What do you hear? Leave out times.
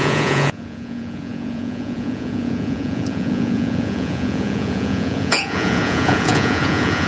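Metal lathe running with its chuck spinning a brass workpiece, with a few sharp metallic clinks from the toolpost and wrench. The running sound changes abruptly several times, as at cuts between clips.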